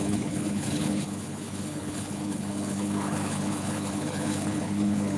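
Petrol walk-behind lawn mower engine running steadily at constant speed while cutting grass, with a slight dip in loudness about one and a half seconds in.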